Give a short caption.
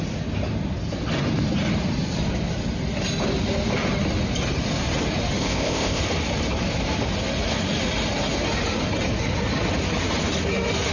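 Freight train (a diesel locomotive with a cut of freight cars) approaching on the line. Its low rumble grows steadily louder, with scattered sharp clicks of wheels over the rail joints.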